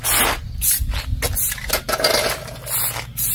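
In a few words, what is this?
spray can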